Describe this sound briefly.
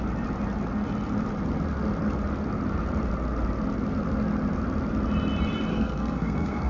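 Homemade brushless DC motor-generator (six-pole stator, eight-pole rotor) running steadily at speed under its controller, a low even hum from the spinning rotor.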